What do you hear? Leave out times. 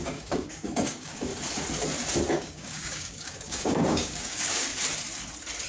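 Cardboard box and packaging rustling and crinkling as new crutches are pulled out and handled.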